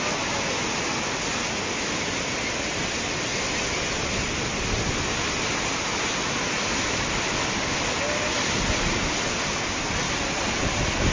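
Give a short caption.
Steady rush of a swollen, muddy river in flood, churning fast beneath a bridge.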